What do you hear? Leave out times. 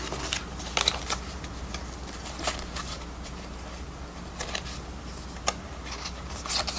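Pokémon trading cards handled and slid against one another as they are spread into a fan: soft, scattered card clicks and rustles.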